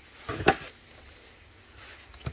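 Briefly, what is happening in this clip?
Trading cards handled in the fingers: a few light clicks and taps as the stack is squared and cards are slid apart.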